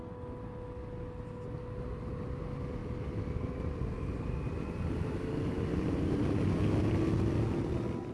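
Yamaha Tracer GT motorcycle accelerating from a roundabout up to motorway speed, heard from the rider's helmet camera. The engine note rises in pitch under a rush of wind that grows louder, peaking near the end.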